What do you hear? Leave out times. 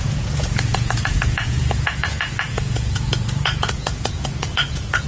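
Knife chopping chili flakes into a minced mixture on a round wooden chopping board.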